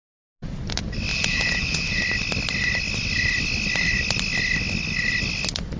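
Night-time cricket ambience: a steady high insect trill with a slower chirp repeating about twice a second over a low rumble, starting just under a second in. A few sharp clicks stand out above it.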